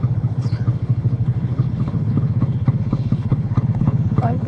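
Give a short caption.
A motor vehicle's engine running steadily, with a fast, even low pulse.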